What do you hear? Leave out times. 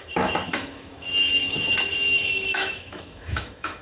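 Cutlery clinking and scraping against plates and dishes in irregular knocks.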